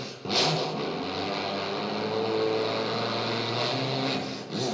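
A man's voice imitating a motorbike engine into a handheld microphone. It opens with a hissy burst like a throttle blip about half a second in, holds a steady engine drone, and ends with a few more bursts and a sliding change of pitch near the end.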